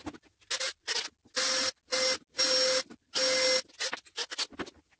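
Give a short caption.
Makita cordless drill drilling into plywood in about five short bursts, each a steady motor whine, with faint handling clicks before and after.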